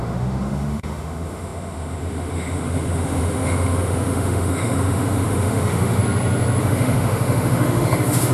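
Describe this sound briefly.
Coaster commuter train led by an EMD F40PH diesel locomotive passing.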